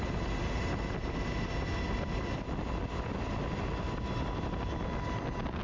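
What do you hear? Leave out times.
Cabin noise of a UH-60 Black Hawk helicopter in flight: a loud, steady rotor and engine din heavy in the low end, with a steady high whine over it.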